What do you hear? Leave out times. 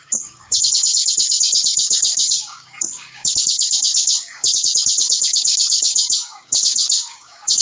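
A caged kolibri ninja sunbird singing.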